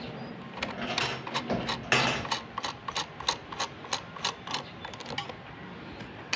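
Handling noise from a camera held and adjusted close to the microphone: irregular clicks, taps and short rustles at uneven spacing.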